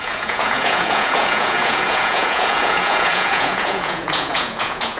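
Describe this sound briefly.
An audience applauding.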